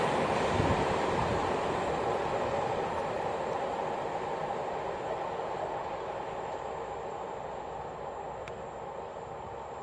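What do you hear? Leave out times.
Long freight train of box wagons and tank cars rolling past at close range, its wheels running along the track. It is loud and steady.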